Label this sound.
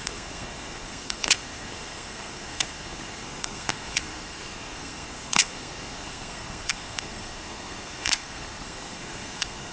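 clicks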